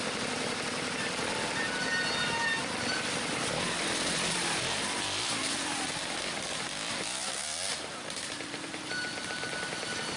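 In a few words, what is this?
motorcycle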